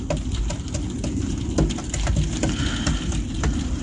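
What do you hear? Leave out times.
Domestic hens clucking and calling to one another in short pitched phrases.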